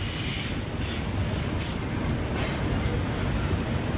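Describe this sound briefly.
Union Pacific double-stack container train rolling past: a steady low rumble of steel wheels on rail.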